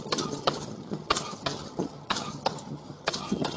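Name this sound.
punching bag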